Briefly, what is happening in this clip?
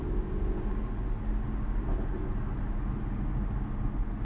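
Audi S6's 4.0-litre twin-turbo V8, on an AWE Touring exhaust with an APR Stage 1 tune and stock downpipes, heard from inside the cabin while driving, over steady road and tyre rumble.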